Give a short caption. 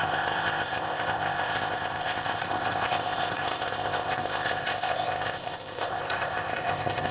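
Tap water pouring steadily into a stainless steel sink and splashing on a plastic cutting board as a conure bathes in the stream.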